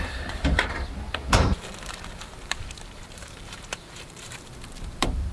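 A few scattered knocks and thuds of work on a roof, the loudest about one and a half seconds in: boots stepping on the timber battens and plastic in-roof solar mounting trays. A low rumble of wind on the microphone comes and goes.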